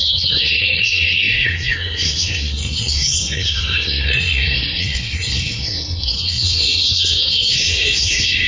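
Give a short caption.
Songbirds singing in an early-morning forest chorus.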